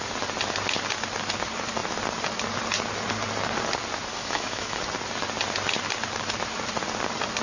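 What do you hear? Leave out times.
Steady rain pattering on tent fabric.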